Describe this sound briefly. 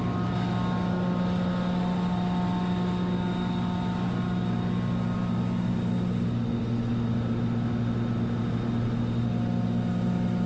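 Kaeser DS200 150-horsepower rotary screw air compressor running steadily: a loud, even hum with a constant rush of noise over it and a few faint steady whines that come and go.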